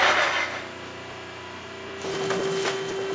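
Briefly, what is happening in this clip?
Farm implement driven by the Shop Dog's hydrostatic PTO, running in the shop.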